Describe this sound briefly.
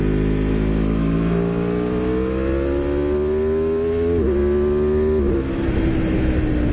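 Aprilia RSV4 1100 Factory's V4 engine with an Akrapovic exhaust, heard under way from on the bike: its pitch rises as it revs up and falls back repeatedly, holds steady through a long middle stretch.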